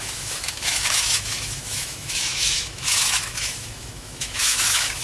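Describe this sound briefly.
Plastic-gloved hands rubbing and massaging marinade into a rack of pork ribs on a foil-lined tray.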